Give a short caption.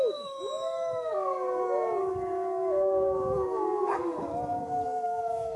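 Pack of gray wolves howling in chorus: several long howls overlapping at different pitches, holding and gliding up and down.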